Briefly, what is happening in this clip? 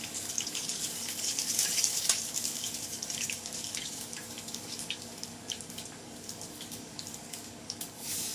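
Masala-coated kilangan fish frying in hot oil in a kadai.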